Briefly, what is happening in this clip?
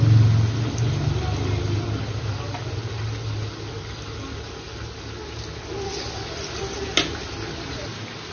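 Kuttu-batter pakoras deep-frying in hot oil in a kadhai, a steady sizzle as battered potato pieces go into the oil.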